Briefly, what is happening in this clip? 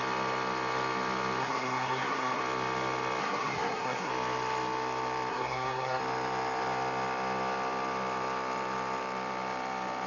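Yamabisi 2.6 hp two-stroke outboard motor running steadily under way at a constant throttle, with the wash of water along the boat.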